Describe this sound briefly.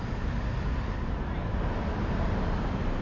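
Steady city traffic and road noise from a car driving on downtown streets: a low rumble of engine and tyres with other vehicles passing.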